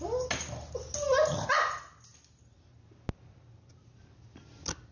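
Dogs barking and yipping excitedly in play, several short barks in the first two seconds. Then it goes quiet apart from a sharp click about three seconds in and a knock near the end.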